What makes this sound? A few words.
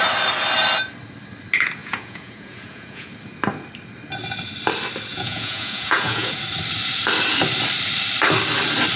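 frying food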